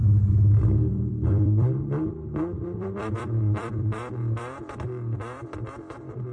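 A four-wheel-drive's engine heard from its exhaust, first running steadily, then revved in a quick series of throttle blips that rise and fall several times a second, easing off near the end.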